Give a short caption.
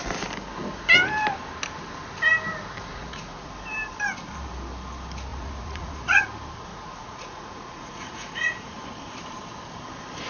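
Recorded cat meows playing through headphones held next to a cat: many short meows spaced irregularly, some in quick runs of two or three.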